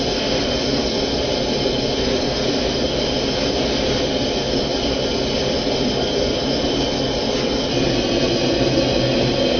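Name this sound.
stove burner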